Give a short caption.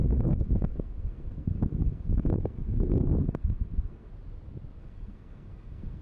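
Wind buffeting the microphone of a camera on a moving bicycle.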